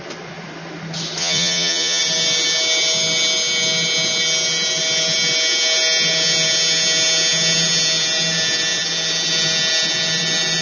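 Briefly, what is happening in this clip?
TIG welding arc from an Everlast Typhoon 230 welding a sheet-metal trim/tilt reservoir, giving a steady buzz.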